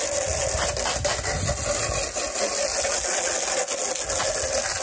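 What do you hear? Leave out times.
Water spraying steadily from a hose onto a greasy metal engine plate, rinsing off the degreaser, turned on and off abruptly.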